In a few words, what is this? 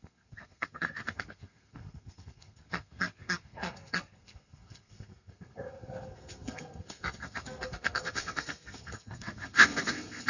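duck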